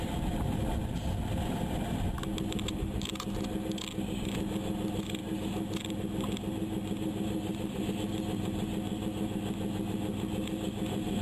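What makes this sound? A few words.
engine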